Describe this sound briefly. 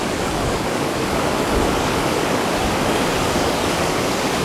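Ocean surf breaking on a beach: a steady wash of waves with no let-up.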